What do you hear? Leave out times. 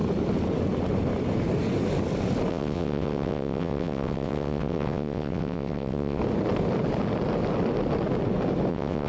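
Steady heavy wind rumble on the microphone while travelling along a road, with vehicle running noise underneath.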